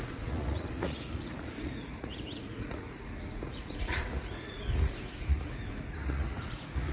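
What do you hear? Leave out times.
Many small birds chirping in short, quick calls over a low rumble of background noise, with a steady high-pitched whine underneath.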